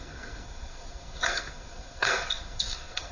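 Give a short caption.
A few faint, sharp clicks and taps as plastic and metal phone parts are handled: the glued frame and the new screen being fitted together in gloved fingers.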